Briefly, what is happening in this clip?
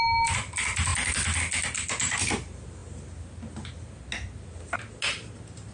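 A sharp click with a short beep.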